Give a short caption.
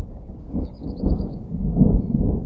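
Thunder from a nearby cloud-to-ground lightning strike: a sudden loud crack that rolls into a long rumble with several swells.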